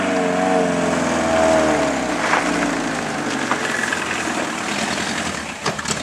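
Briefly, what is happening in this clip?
Peugeot 205 diesel running on waste oil, driving slowly over a rough track.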